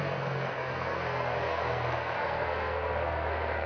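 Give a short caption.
Turboprop engines of a Tu-95 strategic bomber running on the runway, with engine tones shifting in pitch.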